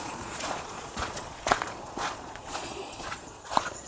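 A handful of quiet footsteps on dry grass and bare dirt.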